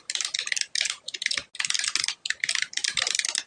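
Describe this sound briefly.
Fast typing on a computer keyboard: a quick, uneven run of key clicks with short pauses between bursts.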